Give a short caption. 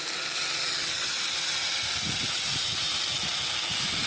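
Handheld electric stone cutter running and cutting into a stone slab, a steady high whine.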